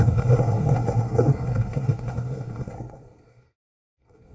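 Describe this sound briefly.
Underwater sound of a scuba diver breathing through a regulator.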